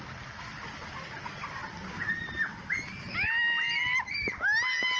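Water sloshing and splashing in a lazy river, then from about three seconds in, loud high-pitched shrieks and squeals from children over the splashing.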